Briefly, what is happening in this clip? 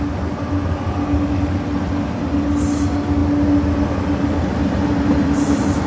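TGV Atlantique high-speed train rolling past at low speed.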